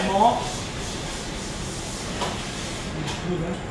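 Steady, even noise of a working commercial kitchen. A short burst of voice comes at the very start, and faint talk near the end.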